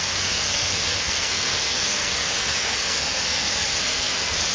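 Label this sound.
waterfall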